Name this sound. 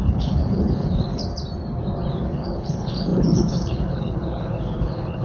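birds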